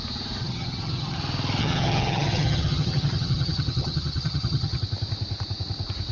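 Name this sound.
motorcycle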